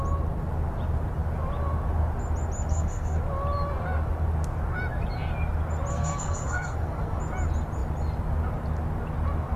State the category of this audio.
Soundscapes > Nature